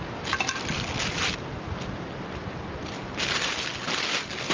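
Food being put together in a hot sandwich maker by hand. There are a few light clicks and two bursts of rustling, one about half a second in and one about three seconds in, as a slice of bread is laid on top. Under it all runs a steady rushing outdoor background.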